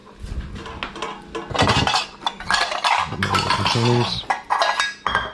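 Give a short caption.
Cookware being handled: a small enamel-lined pot picked up and moved.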